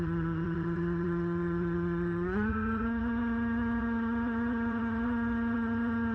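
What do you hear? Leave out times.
Finwing Penguin RC plane's electric motor and propeller whining steadily in flight.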